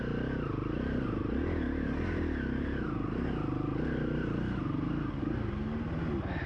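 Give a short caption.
KTM enduro dirt bike engine revving hard up and down under load on a hill climb, its pitch repeatedly rising and falling.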